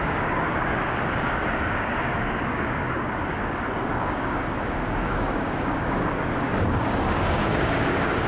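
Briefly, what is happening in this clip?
JR West 115 series electric multiple unit approaching on the main line.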